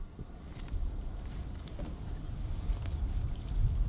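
Wind buffeting the microphone, a steady low rumble, with a few faint clicks over it.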